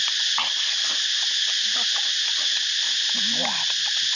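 Steady, high insect chorus. Over it come close-up eating sounds: wet chewing and lip-smacking clicks, with a short hummed "mm" right at the start and another about three and a half seconds in.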